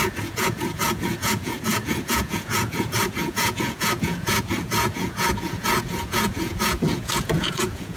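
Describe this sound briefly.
Handsaw cutting through a pressure-treated timber by hand, in steady back-and-forth strokes.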